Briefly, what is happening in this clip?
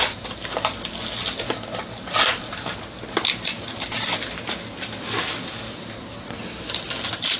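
A foil trading-card pack wrapper being torn open and crinkled by hand, in scattered sharp crackles with short pauses between them.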